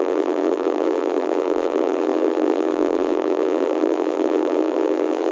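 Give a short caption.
Road noise inside a moving car's cabin: a steady rushing hiss.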